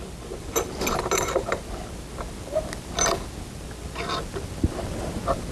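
A small bench vise being closed on a wooden carving blank: a scatter of light metallic clicks, rattles and knocks, bunched about a second in, then single knocks around three seconds, past four seconds and near the end.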